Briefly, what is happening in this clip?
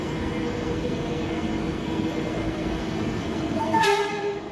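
New York City subway 7 train pulling into a station.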